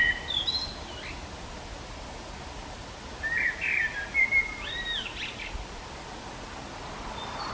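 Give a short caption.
Male common blackbird singing.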